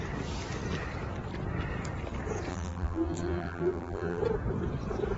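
Ginger cat eating dry kibble, with a low purring rumble and scattered crunching clicks of chewing. A few short, low warbling calls come in the second half.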